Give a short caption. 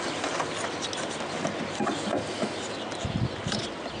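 Small plastic clicks and rattles from fingers working the wiring plug of a plow light module. The clicks come one at a time and irregularly over a steady background hiss.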